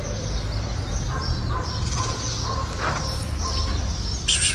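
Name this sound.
cat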